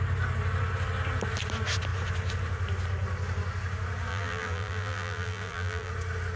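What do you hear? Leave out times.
Honeybees buzzing steadily at a hive entrance as they fly in and out, over a continuous low hum.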